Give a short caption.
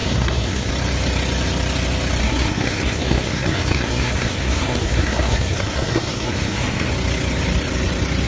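Engine of a motorized outrigger boat running steadily under way, a constant low drone with a steady rushing hiss of water over it.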